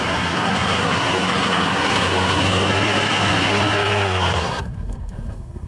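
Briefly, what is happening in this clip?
Ford Excursion SUV driving past on a gravel road.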